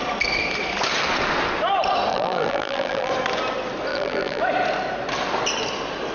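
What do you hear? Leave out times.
Badminton doubles rallies on an indoor court: sharp racket strikes on the shuttlecock at irregular intervals, mixed with short squeaks of court shoes on the floor, over voices from around a large hall.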